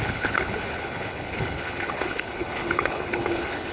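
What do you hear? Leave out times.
Ice skates gliding over clear lake ice: a low scraping rush with a few sharp clicks.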